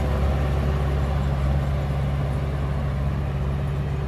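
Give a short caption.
Heavy diesel engine of a dump truck or bulldozer running with a deep, steady note.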